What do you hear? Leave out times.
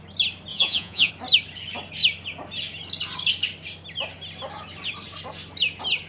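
Five-day-old broiler chicks peeping.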